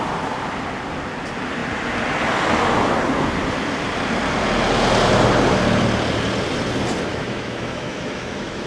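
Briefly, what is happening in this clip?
Road traffic passing by: vehicles swell and fade several times over a steady background hum.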